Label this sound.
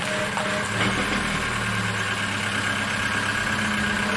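engine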